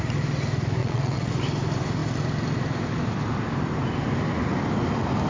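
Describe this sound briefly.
Motor vehicle noise: a steady low rumble.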